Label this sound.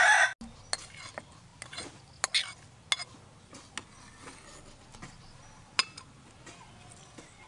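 rooster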